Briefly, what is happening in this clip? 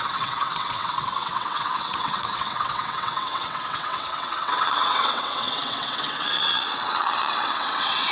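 A Bachmann Class 20/3 OO-gauge model locomotive's DCC sound decoder playing Class 20 diesel engine sound through its small double iPhone mini speaker, thin in the bass, with a high whistling tone over the engine.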